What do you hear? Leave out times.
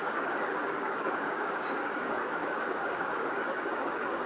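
Steady rushing background noise from an open microphone on an online call, with no speech.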